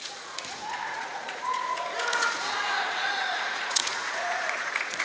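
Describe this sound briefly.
Kendo bout: the fencers' wavering, drawn-out kiai shouts, broken by many sharp clacks of bamboo shinai striking and stamps of bare feet on the wooden floor at irregular moments.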